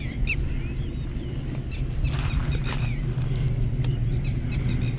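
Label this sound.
bird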